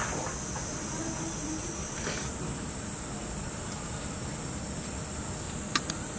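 Steady high-pitched background hiss, with two light clicks about six seconds in.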